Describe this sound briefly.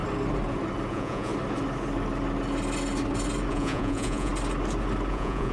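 Ford 550 backhoe's diesel engine running steadily under load while it demolishes a building.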